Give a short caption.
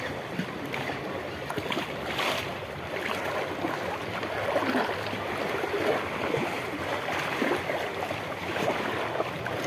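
Small waves lapping and sloshing in shallow water along a rocky shore, a steady wash with small ticks.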